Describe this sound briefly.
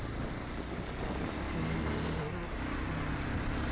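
Motorcycle engine and road noise heard from the rider's seat as the bike pulls away from slow traffic, growing steadily louder as it gathers speed.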